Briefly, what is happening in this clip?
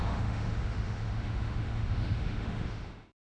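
Outdoor ambience of wind on the microphone and birds chirping.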